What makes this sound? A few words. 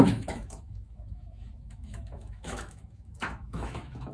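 footsteps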